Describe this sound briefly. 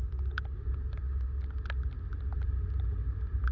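Wind rumbling on the microphone of a motorcycle riding through heavy rain, with raindrops ticking on the camera and tyre hiss on the wet road.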